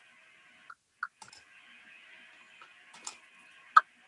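A few scattered, sharp clicks of a computer mouse as a screen share is set up, the loudest near the end, over a faint steady background hiss.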